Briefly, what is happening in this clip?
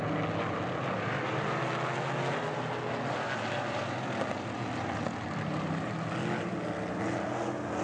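A field of vintage caged sprint cars racing on an oval, several engines running hard at once and rising and falling in pitch.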